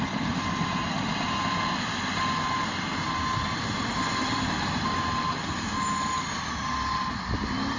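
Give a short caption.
Heavy diesel engines of a Caterpillar D6N bulldozer and a haul truck running at work.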